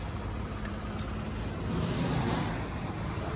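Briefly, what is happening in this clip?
Road traffic running steadily.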